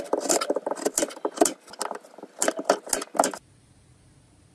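Kitchen knife chopping a carrot on a plastic cutting board: about nine sharp chops, roughly two a second, stopping a little over three and a half seconds in.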